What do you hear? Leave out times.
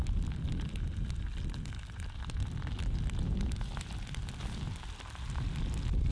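Wind rumbling heavily on the microphone over the sizzle of oil deep-frying breaded pike fillets in a pan over a campfire.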